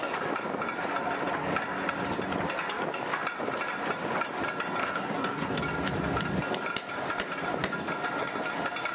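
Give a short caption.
Hand hammer striking red-hot iron on an anvil, many sharp blows at an uneven pace, as horseshoe nails are forged. A steady high hum runs underneath.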